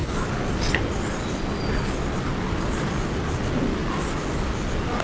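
Marker pen drawing lines on a whiteboard: faint strokes and small squeaks over a steady low hum.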